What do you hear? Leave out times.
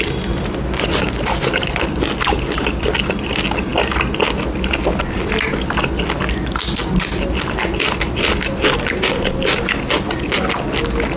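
Close-miked eating: a person biting and chewing food, with many quick, irregular wet mouth clicks and crunches.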